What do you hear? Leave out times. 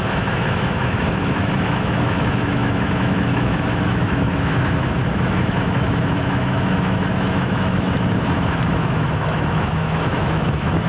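A vehicle engine running steadily close by, with wind buffeting the microphone.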